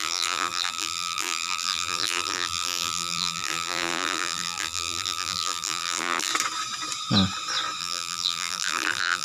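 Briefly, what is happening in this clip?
Small birds chirping in quick repeated runs of short high notes. Scattered sharp plastic clicks and knocks come from a motorcycle headlight lens being pressed and handled on its housing.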